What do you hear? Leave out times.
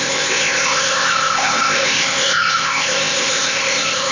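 Handheld angle grinder with a polishing disc running against stainless steel sheet, buffing the panel as a finishing step. It runs without a break, and its motor pitch wavers up and down as the disc is pressed and moved.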